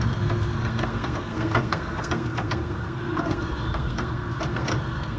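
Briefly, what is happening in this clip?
Thunderstorm wind and rain heard from a high-rise window: a steady low rumble with many scattered light ticks, like raindrops striking the glass.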